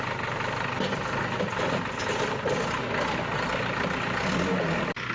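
JCB backhoe loader's diesel engine running steadily while its backhoe arm carries a heavy load, with a few short knocks. The sound dips briefly about four and a half seconds in.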